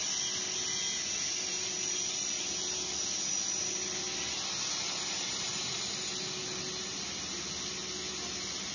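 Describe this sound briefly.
CO2 laser cutting machine running while it cuts plywood: a steady hiss from its air assist and fume extraction.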